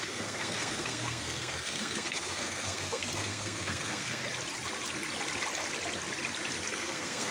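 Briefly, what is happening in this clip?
Water running in a small stream or ditch, a steady trickling flow with no break.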